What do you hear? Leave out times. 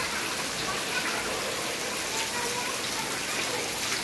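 Heavy rain falling steadily onto standing water and tree leaves, a continuous even hiss of drops splashing.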